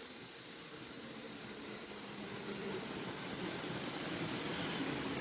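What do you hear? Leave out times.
A Kintetsu red-and-white electric train running alongside the platform.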